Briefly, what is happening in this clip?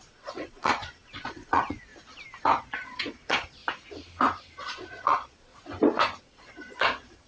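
Bread dough being kneaded by hand in a plastic bowl.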